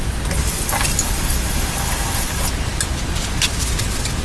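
Water splashing and draining in a stainless steel kitchen sink as a glass 3D-printer bed plate is rinsed and lifted out, with a few light clicks of the glass against the sink.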